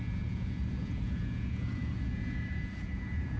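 Jet airliner engines running at taxi power, heard muffled through terminal glass: a steady low rumble with a thin, high whine held on one pitch.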